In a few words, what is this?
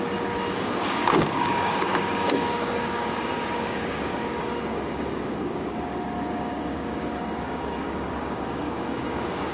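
electric fan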